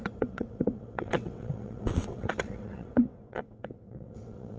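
A quick, irregular run of sharp clicks and knocks that dies out near the end, over a steady low hum.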